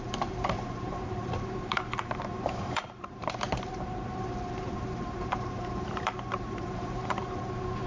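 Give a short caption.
A dozen or so sharp clicks and taps at irregular intervals, over a steady hum with a faint whine.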